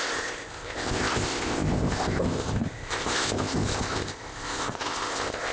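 Wind buffeting the microphone, a rough, uneven rumble, with a few sharp clicks.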